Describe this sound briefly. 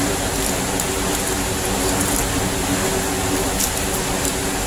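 Soft, scattered ticks and rustles of thread and a metal crochet hook being worked by hand, over a faint steady background hum.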